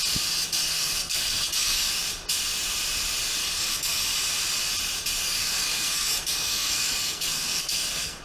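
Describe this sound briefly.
Tuba TR300 HVLP spray gun with a 1.4 tip, hissing steadily as compressed air atomizes paint in long passes over a bumper cover. The hiss stops and restarts as the trigger is released.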